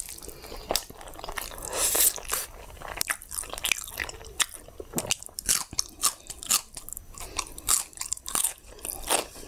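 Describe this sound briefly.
Close-miked chewing and biting of hand-fed mouthfuls of rice with chickpea curry, made up of many small mouth clicks and crunches.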